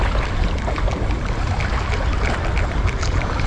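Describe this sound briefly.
Wind rumbling on the microphone over the wash of sea waves, steady throughout, with scattered small crackles.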